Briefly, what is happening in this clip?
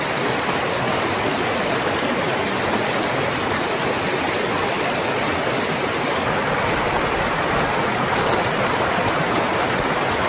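A small mountain stream running fast over rocks in riffles and little drops, a steady even rush of water, high with rain and snowmelt.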